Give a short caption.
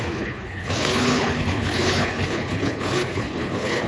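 Grave Digger monster truck's supercharged V8 engine revving hard as the truck drives and turns on dirt, its pitch rising and falling in three main surges.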